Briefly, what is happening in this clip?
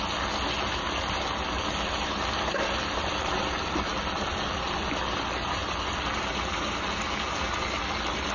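Chicken pieces sizzling in a stainless steel pot: a steady hiss with scattered sharp pops.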